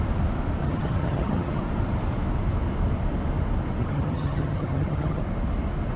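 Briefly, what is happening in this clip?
City street traffic rumble.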